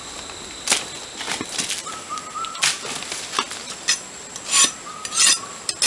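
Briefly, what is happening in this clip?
Machete chopping at a branch.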